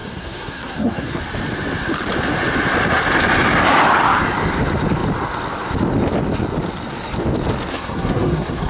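Wind buffeting the microphone of a handlebar-mounted camera on a road bike at speed, over a steady rumble of tyres on asphalt. A louder rushing swell builds and fades in the middle, peaking about four seconds in.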